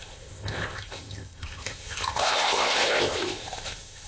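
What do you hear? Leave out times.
A soaked sponge squeezed by hand in a sink of soapy water.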